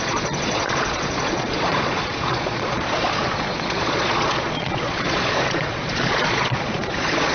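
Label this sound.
ambience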